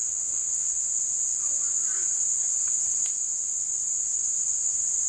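Steady, high-pitched chorus of insects, with one faint click a little past the middle.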